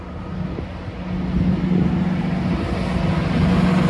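GWR Networker Turbo diesel multiple unit approaching and passing close by, its diesel engine running with a steady note. The sound grows louder from about a second in, with the rush of the train building near the end.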